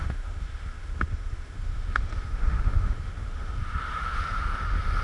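Skis sliding on groomed snow, a steady hiss that grows near the end, with wind rumbling on the microphone and a couple of sharp clicks about a half and one and a half seconds in.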